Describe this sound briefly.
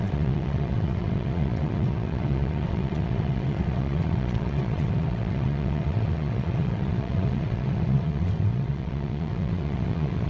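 Steady cabin noise of an Embraer ERJ-175LR in its climb after takeoff: a low rumble from its wing-mounted GE CF34-8E turbofans and rushing air.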